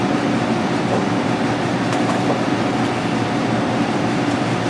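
Steady rushing hum of an air-handling system, with a low steady drone running through it; two faint clicks about two seconds in.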